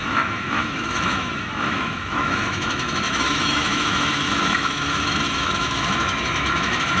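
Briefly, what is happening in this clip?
Motocross bikes revving on the starting line, the nearest a KTM 125 two-stroke.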